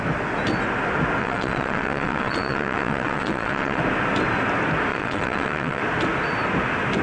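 Steady roar of an Airbus A340-600's four Rolls-Royce Trent 500 jet engines as the airliner rolls out along a wet runway after landing. A faint tick sounds about once a second.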